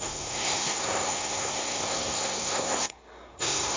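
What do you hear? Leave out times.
Airbrush spraying paint at turned-down air pressure.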